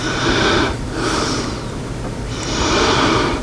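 A person breathing audibly through the nose, three soft breaths of about a second each.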